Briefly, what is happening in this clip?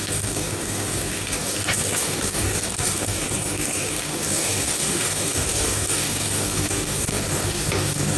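Breaded cutlets shallow-frying in hot oil in a nonstick pan: a steady sizzle with frequent sharp crackles and pops.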